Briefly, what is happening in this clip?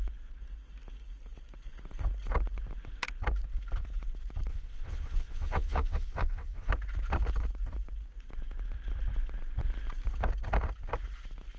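Mountain bike riding down a wet gravel and dirt trail, heard through a helmet-mounted action camera: wind rumbling on the microphone, tyre noise on the gravel and frequent sharp knocks from the bike over bumps.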